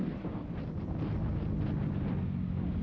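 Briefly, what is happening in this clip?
Suzuki RM-Z250 four-stroke single-cylinder dirt bike engine being ridden, its pitch sweeping up again and again under throttle and dropping back between pulls.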